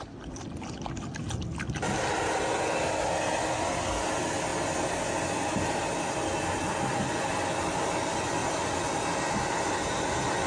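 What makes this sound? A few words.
hair dryer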